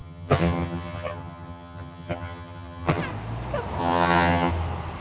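Fireworks shells bursting: a sharp bang about half a second in, smaller pops, and another bang about three seconds in. A rushing noise over a low hum swells and fades around four seconds in.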